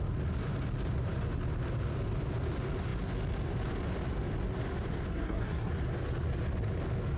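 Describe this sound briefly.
Space Shuttle Main Engine (RS-25, liquid-hydrogen/liquid-oxygen rocket engine) firing on a static test stand, heard from across the field as a loud, steady, deep rushing noise that holds without a break.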